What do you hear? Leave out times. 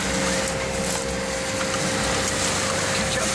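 Jeep Rubicon driving a rough, muddy off-road trail, heard from inside its cabin: the engine runs under a steady rumble of tyre and road noise, with a few faint knocks.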